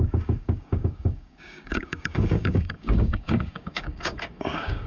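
Irregular knocks, taps, thumps and clicks: handling noise as someone moves about in a small sailboat cabin and reaches up to the under-cabinet galley light.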